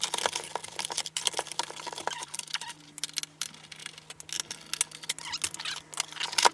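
Plastic rear casing of a Philips 170S LCD monitor being pried loose: a dense, irregular run of clicks, creaks and snaps as its plastic clips let go.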